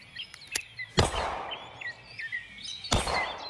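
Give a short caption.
Small birds chirping over and over.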